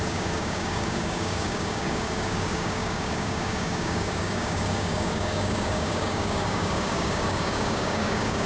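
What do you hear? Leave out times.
New Holland CR combine harvester with a MacDon header running while harvesting beans: a steady engine and threshing drone with a low hum.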